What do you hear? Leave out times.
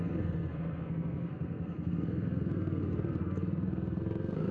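Motorcycle engine running under way, heard from on the bike.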